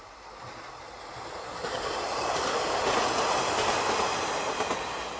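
A train passing close by on the main line: the rumble builds to its loudest about two and a half to three and a half seconds in and fades near the end, with a few sharp clacks of wheels over rail joints.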